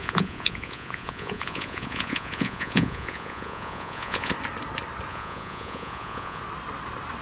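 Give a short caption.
Cat crunching dry kibble from a metal bowl, with irregular crisp clicks and crunches as pieces are bitten and knock against the metal.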